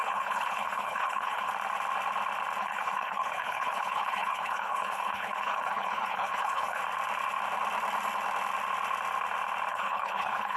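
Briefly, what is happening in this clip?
Boat engine running steadily under way, with water rushing in the wake.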